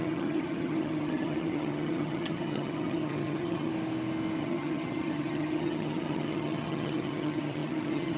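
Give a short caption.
Tractor and Kinze grain cart unloading corn through the cart's auger, heard from inside the tractor cab: a steady running drone with one strong constant hum. A few faint clicks are heard along the way.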